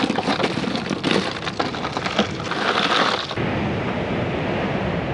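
Crushed ice crunching and rattling in a cooler as hands dig through it and lift out spiny lobsters. About three seconds in, this gives way abruptly to a steady rushing hiss.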